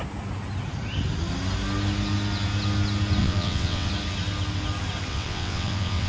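Steady low rumble of traffic, with an engine drone that comes in about one and a half seconds in and holds steady, and birds chirping over it.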